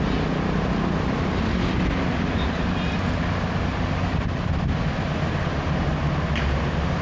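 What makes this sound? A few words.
train horn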